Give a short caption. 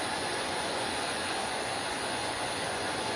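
Handheld hair dryer running steadily: a constant rush of air that holds the same level and pitch throughout.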